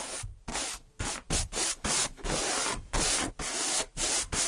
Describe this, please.
Paint Brush on Canvas
A paintbrush stroking fast over a canvas. Recorded with a Sony IC.